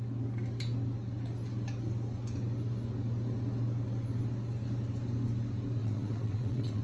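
A few light, sharp clicks of a compression tester being handled at the spark-plug wells of a Toyota 5S-FE four-cylinder engine, over a steady low hum.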